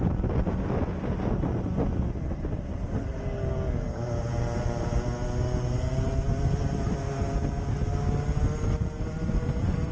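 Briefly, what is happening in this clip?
Racing kart engine running hard, heard from the kart itself.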